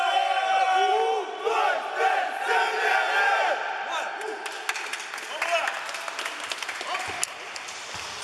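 A basketball team's huddle cry: many male voices shouting together in one long held yell that breaks off about one and a half seconds in. Shorter shouts follow, then quieter crowd chatter in a large gym with scattered sharp knocks.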